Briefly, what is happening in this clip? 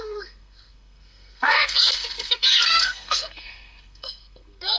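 A young child laughing.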